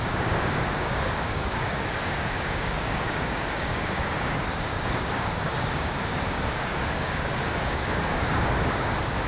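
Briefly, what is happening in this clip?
Steady rush of wind and airflow over an electric Sonex Xenos motorglider in flight, heard at the tail, with a few slight swells in strength. No distinct motor whine stands out from the rush.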